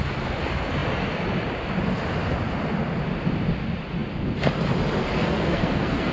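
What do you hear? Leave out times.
Gulf surf washing steadily onto the beach, with wind buffeting the microphone.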